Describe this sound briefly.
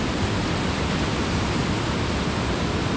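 Rushing water of a stream and small waterfall, one steady even rush with no break.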